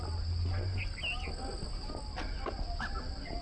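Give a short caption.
Crickets trilling in a steady high-pitched drone.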